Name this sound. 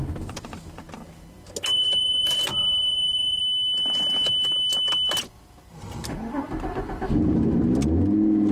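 car engine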